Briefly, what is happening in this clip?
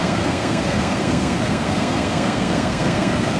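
Waterfall plunging into a rock-walled pool below: a steady, even rush of falling water.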